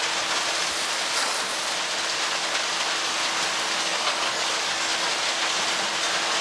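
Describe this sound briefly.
Wheel loader and yard machinery running: a loud, steady rush of noise with a constant hum underneath.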